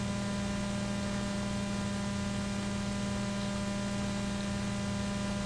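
Steady electrical mains hum, a low buzz with many evenly spaced overtones, over a faint hiss.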